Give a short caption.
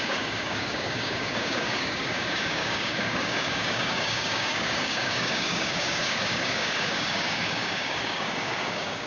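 Double-stack intermodal container train rolling past at speed: a steady loud rumble of freight car wheels on the rails, with clicking over the rail joints and a few short wheel squeals.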